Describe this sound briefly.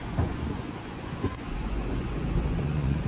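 Hong Kong double-decker electric tram running along its track, heard on board: a steady low rumble and hum.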